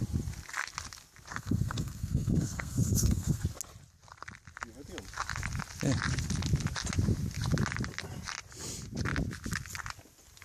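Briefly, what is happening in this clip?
Footsteps crunching on gravel with wind buffeting the microphone in uneven gusts; the buggy's engine is not running.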